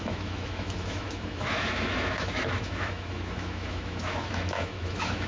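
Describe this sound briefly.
Gloved hands working seasoning into raw short mackerel: scattered short clicks and brief rustles, over a steady low hum.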